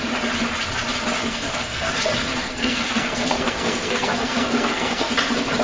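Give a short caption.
A gallon of white distilled vinegar poured from a plastic jug into a plastic bucket: a steady splashing pour.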